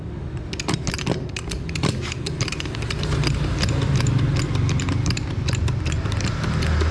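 Steel wire rope being worked in a heavy lever-type wire rope cutter: irregular metallic clicks and knocks over a steady low hum.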